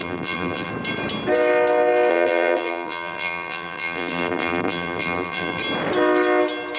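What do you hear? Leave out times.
Yorkrail diesel locomotive sounding its air horn in the grade-crossing signal, two long blasts, a short and a final long.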